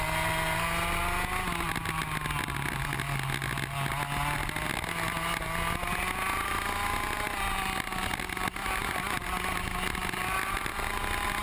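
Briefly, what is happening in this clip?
Rotax Max 125 two-stroke kart engine heard close up from onboard the kart at speed, its pitch climbing on the straights and falling off as it slows for corners.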